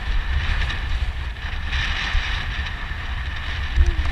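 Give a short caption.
A mountain bike rolling along a dirt singletrack, with a steady buzz of tyres and drivetrain. Heavy wind rumble on the camera microphone runs under it.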